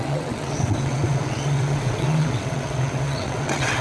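Breaded chicken pockets frying in hot oil in a pan: a steady sizzle over a low hum. Near the end a steel spatula clicks against the pan as it goes in to turn them.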